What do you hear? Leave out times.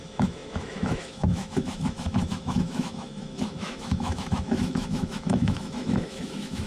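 Leather knife sheath being squeezed and worked by gloved hands around the knife inside it, pressing the leather to mold it to the knife. The sound is quiet, irregular soft knocks and rubs.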